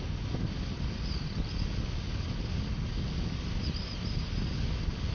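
2018 Triumph Bonneville T120's 1200 cc parallel-twin engine and exhaust running at a steady cruise, a continuous low rumble mixed with wind rushing over the microphone.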